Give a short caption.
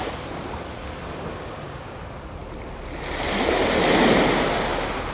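Gulf of Mexico surf: small waves breaking and washing up the beach.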